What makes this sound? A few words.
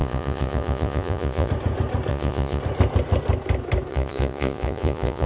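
sewing machine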